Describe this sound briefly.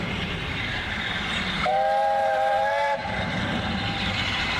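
BR Standard Class 8P three-cylinder steam locomotive 71000 Duke of Gloucester running under steam with its exhaust beating.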